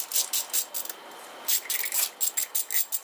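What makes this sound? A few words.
ratchet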